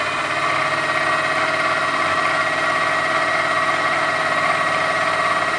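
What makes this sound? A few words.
milling machine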